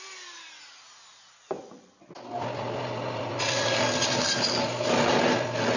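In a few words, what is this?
bandsaw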